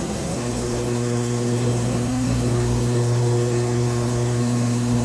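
Steady electrical mains hum, a buzz of even low tones that does not change, over faint hiss.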